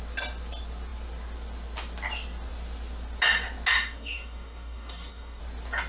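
A metal fork clinking against a glass pickle jar and small ceramic bowls being set down on plates: a few scattered light clinks, the two sharpest a little under three and a half seconds in, over a steady low hum.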